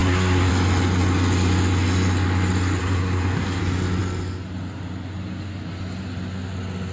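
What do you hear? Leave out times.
JCB Fastrac 3200 tractor's diesel engine running steadily as it pulls a round baler working oat straw.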